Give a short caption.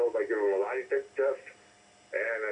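Speech heard over a telephone line: a person talking continuously in a thin, narrow-band voice, with two brief pauses.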